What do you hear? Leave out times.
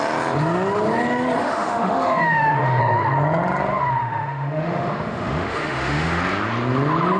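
Toyota Mark II drift cars sliding around a cone. The engines rev up and fall back again and again while the rear tyres squeal continuously in a wavering high whine.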